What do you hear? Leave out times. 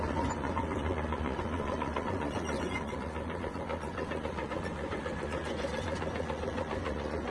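Heavy diesel construction machinery running steadily under load, with a deep low engine hum.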